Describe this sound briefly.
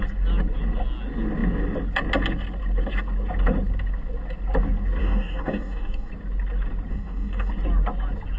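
Small boat moving across choppy river water: waves slap and splash irregularly against the hull.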